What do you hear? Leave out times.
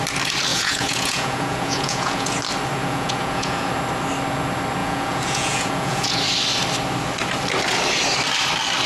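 Coins being counted out and set down on a hard checkout counter, clinking in irregular clusters of quick clicks, over a steady background hum.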